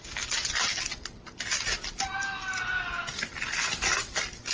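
A small plastic packet being torn open and crinkled by hand, with irregular crackles and one sharper tear under a second in. A short falling tone about halfway through.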